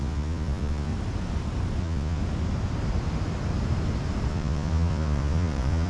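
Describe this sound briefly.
Waterfall pouring onto rock: a steady, even rushing of water.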